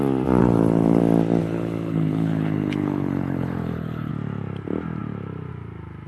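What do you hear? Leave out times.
Honda CG 150 Fan single-cylinder four-stroke motorcycle with a dual Coyote aftermarket exhaust pulling away after passing by.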